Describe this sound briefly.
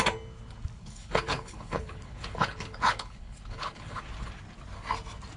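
Metal scraping and clinking as a minibike's rear axle is worked by hand into the wheel hub and frame, with irregular knocks.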